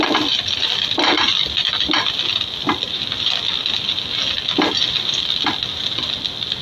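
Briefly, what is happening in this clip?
Shallots, garlic and ginger sizzling faintly in oil in a frying pan, a steady light hiss.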